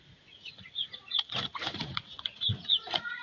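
Quick, faint high chirps of small birds, mixed with scattered sharp knocks and scuffling as a stick prods a rooster in a wooden and wire coop.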